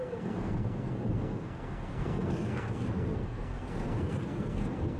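Automatic car wash working over the car, heard from inside the closed cabin: a loud, churning rush of water spray and washing equipment against the body and windows.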